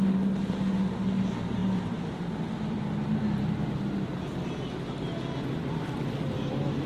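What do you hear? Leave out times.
Speedboat engines running at high speed, a boat with a bank of outboard motors among them, giving a steady drone over the rush of hull and spray through the chop.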